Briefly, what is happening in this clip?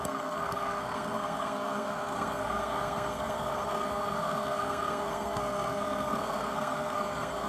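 Timberkits wooden beam engine model running, driven by its 12-volt geared electric motor: a steady hum that holds the same pitch throughout.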